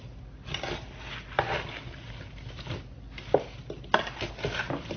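Sliced apples being folded in a ceramic bowl with a wooden spoon, with irregular knocks and clinks of the utensils against the bowl; the sharpest clicks come about one and a half, three and a half and four seconds in.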